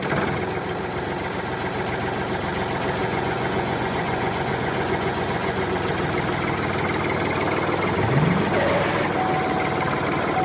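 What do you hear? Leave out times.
Mini tractor engine starting.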